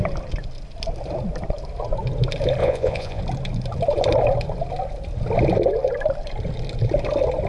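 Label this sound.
swimming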